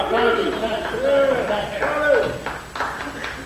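Several men's voices talking over one another, too mixed to make out, with a few sharp knocks near the end.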